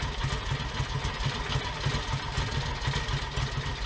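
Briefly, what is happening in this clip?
Ducati 900SS bevel's air-cooled 90-degree V-twin started up: a few clicks and knocks.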